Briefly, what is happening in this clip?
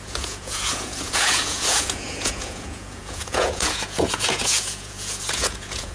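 Cardstock rustling and sliding as it is pressed down and handled on a craft mat.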